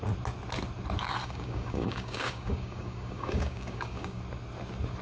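Knife blade cutting through the packing tape and cardboard of a box: a string of short scrapes and rips, with a few sharp clicks as the box is handled.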